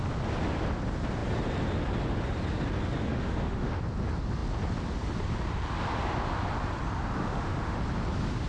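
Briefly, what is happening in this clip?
Wind buffeting an outside-mounted microphone over the road noise of a car driving along city streets.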